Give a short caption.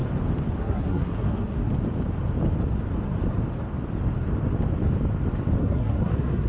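Steady low rumble of a motorcycle under way, the engine blended with road and wind noise.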